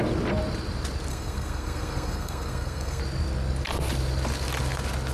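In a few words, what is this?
fishing slingshot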